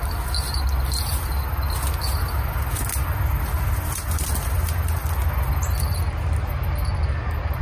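Rustling and scattered crackles of a person moving through reeds and grass right beside the microphone, over a steady low rumble.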